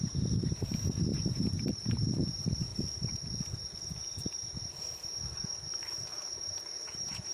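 A cat licking and chewing at a squeezed tube of lickable cat treat close up: quick, wet smacking and clicking sounds, busiest in the first three seconds, then fewer. Behind it, insects keep up one steady high trill.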